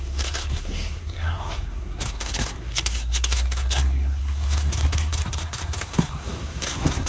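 Tour bus engine idling with a steady low rumble, while camera shutters click in quick runs, thickest near the middle and again near the end.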